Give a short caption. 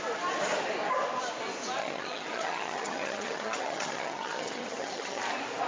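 Background chatter of people talking, with a dog barking a few times.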